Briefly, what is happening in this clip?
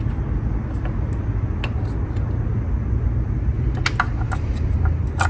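Scattered light clicks and taps of gloved hands working a timing belt onto the toothed cam gears and pulleys of a Nissan 300ZX V6.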